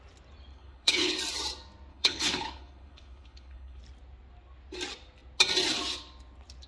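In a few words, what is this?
ladle and wok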